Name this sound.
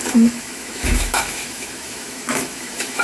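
dishes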